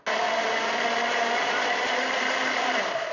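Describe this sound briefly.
Countertop blender motor running at full speed, churning oats, apple chunks, eggs and milk into pancake batter.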